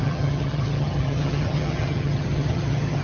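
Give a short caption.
Street traffic: a steady low rumble of passing cars and motorbikes.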